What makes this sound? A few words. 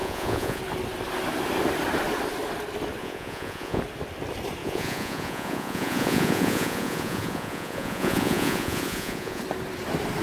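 waves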